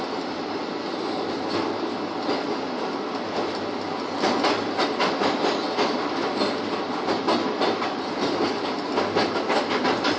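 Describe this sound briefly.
Express train coaches rolling along the track, heard from on board: a steady rumble with wheels clattering over rail joints. The clatter grows louder and busier.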